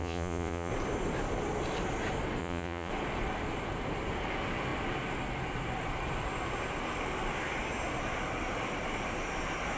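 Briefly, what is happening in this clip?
Boeing 777-200's twin jet engines at takeoff thrust during the takeoff roll: a loud, steady jet noise that holds without a break.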